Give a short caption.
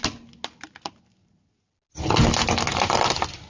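Car tyre rolling over and crushing brittle objects on concrete.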